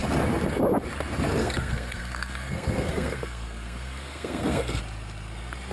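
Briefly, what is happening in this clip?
Jeep Wrangler JK's diesel engine pulling the vehicle and an off-road trailer up a steep rocky slope, a continuous low drone. Gusts of wind hit the microphone again and again.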